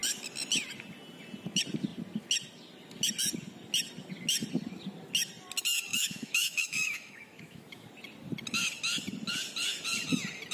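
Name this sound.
bird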